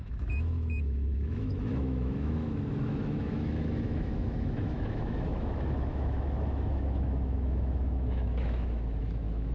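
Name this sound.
snowmobile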